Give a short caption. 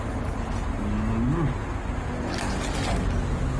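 A man eating a crunchy toasted sandwich.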